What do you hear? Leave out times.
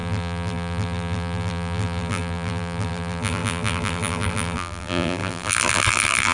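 Clicky mechanical keyboard with Outemu Blue switches.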